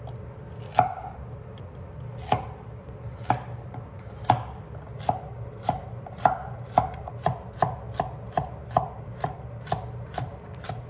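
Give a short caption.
Cleaver chopping vegetables on an end-grain wooden cutting board.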